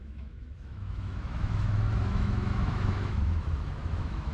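A motor vehicle passing close by: a low engine and road rumble that swells from about a second in, is loudest in the middle and eases off slightly near the end.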